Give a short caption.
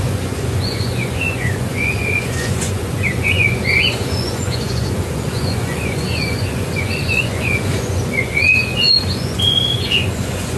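Dry puffed rice scattered into glass cups.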